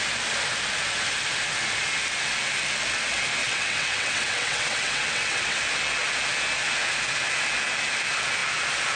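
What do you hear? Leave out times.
Loud, steady hiss that does not change, brightest in the upper-middle range, with a faint low hum beneath.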